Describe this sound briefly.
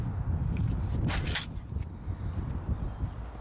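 A metal garden shovel scrapes into a heap of crumbly homemade compost, and the shovelful is tipped into a fabric grow bag, where it lands with a coarse rustle.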